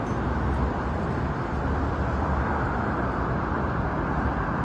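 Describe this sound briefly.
Steady road traffic noise from a city street.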